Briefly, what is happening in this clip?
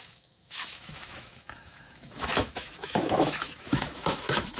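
Plastic shrink wrap being torn and crinkled off a sealed trading-card box.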